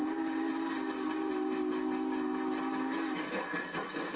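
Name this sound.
steam locomotive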